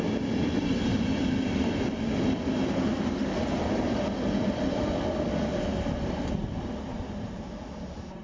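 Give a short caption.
ČD class 471 CityElefant double-deck electric multiple units running past.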